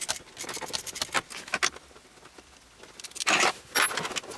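Irregular small clicks and light metallic rattles of bolts and parts being handled around a Fox-body Mustang's manual shifter as it is taken apart. About three and a half seconds in there is a louder scraping rustle.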